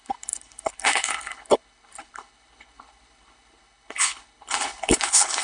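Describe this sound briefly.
Clear plastic snack bag of caramel corn puffs crinkling as it is handled, in long stretches of rustling.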